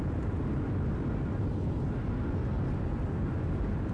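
Airliner cabin noise during the landing roll: a loud, steady low rumble of the jet engines and the wheels on the runway, heard from a window seat over the wing.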